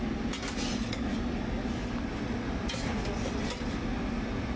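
Metal clinks of a spoon against a sheet pan and a skillet as butter cubes are dropped in to melt, a few light knocks about a second in and again near three seconds. A steady low hum runs underneath.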